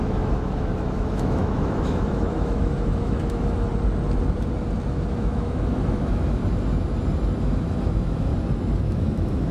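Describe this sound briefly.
Cabin noise inside a Boeing 737-300 taxiing: the CFM56 engines running at taxi power under a steady, deep rumble and hiss.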